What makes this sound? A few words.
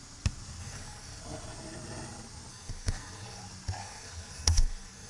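scratching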